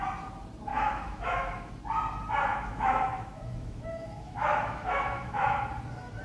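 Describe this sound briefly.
A dog barking in quick runs of short, high yaps, three to six at a time with short pauses between the runs.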